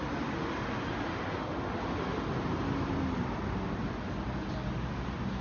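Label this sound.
road traffic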